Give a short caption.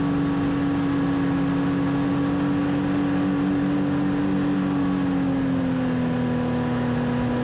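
Snowmobile engine running at a steady cruising speed. Its pitch holds nearly level, dipping and rising slightly a few times.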